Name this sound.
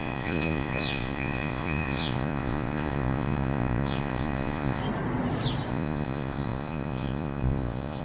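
crossing alarm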